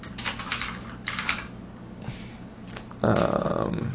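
Typing on a computer keyboard in quick runs of keystrokes. About three seconds in, a short, louder low sound comes in.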